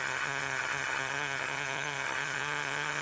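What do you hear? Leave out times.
Small nitro glow engine of a 1/10 Kyosho on-road RC car idling steadily on a test run after a seized engine was serviced.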